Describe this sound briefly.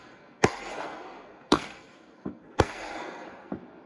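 Consumer aerial fireworks going off in quick succession.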